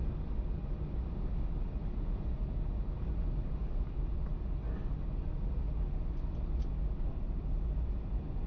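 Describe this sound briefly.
Steady low rumble inside the cabin of an Airbus A321-211 airliner, from its engines and airflow.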